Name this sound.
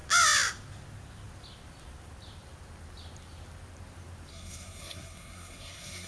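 crow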